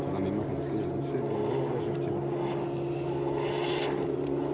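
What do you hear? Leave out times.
Electric motor and geared drivetrain of a 1/10-scale RC rock crawler whining steadily as it crawls over dirt and stones.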